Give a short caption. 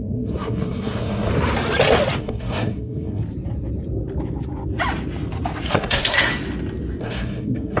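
Handling noise with a few sharp knocks over a low steady hum: the phone being moved and tools being handled, with no impact wrench running.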